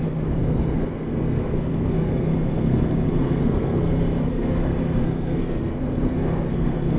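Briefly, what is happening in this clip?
Aprilia Tuono V4 engine with an SC Project SC1-R slip-on exhaust running at fairly steady revs while cruising, its pitch holding nearly level, with wind rushing over the microphone.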